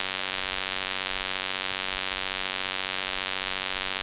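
Steady electrical mains hum, a buzz with many evenly spaced overtones, over a constant hiss from the recording microphone.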